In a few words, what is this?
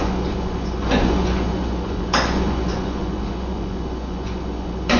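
spoon and bowl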